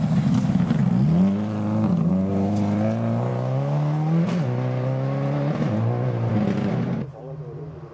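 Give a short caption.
Rally cars driven hard on a gravel stage, one after another, each engine revving up and dropping back through gear changes, with the hiss of tyres sliding on loose gravel.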